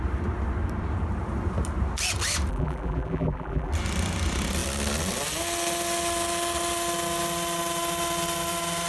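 Cordless drill spinning up with a rising whine a little under five and a half seconds in, then running steadily as a small bit pre-drills a pilot hole into the brick for mounting screws. Before that there is a low rumble with a couple of clicks.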